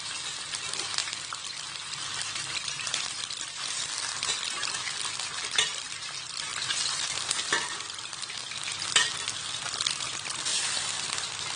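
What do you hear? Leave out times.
Raw chicken pieces sizzling in hot oil in a stainless steel kadai: a steady hiss with scattered clicks and knocks as pieces are added and turned.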